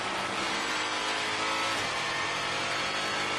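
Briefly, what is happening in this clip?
Mosler Super GT race car's V8 heard from inside the cockpit under full acceleration. The engine note climbs through each gear and drops back at each upshift, several times, as the car gathers speed.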